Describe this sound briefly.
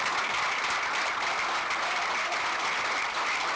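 Crowd applauding steadily: dense, sustained clapping from a room full of people.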